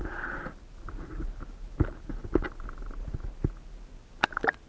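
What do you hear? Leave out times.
Muffled, irregular knocks and bumps with some water sloshing, heard through an action camera's waterproof housing as it goes into a shallow stream.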